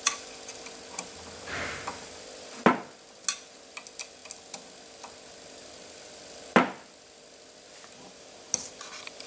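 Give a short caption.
Small metal clicks and scrapes of a ball-end hex screwdriver tightening bearing-block screws on an aluminium C-beam actuator.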